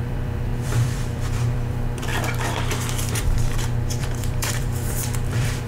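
A trading card being slid into a clear soft plastic sleeve: faint crinkling and scratching of thin plastic that starts about half a second in and is busiest in the middle.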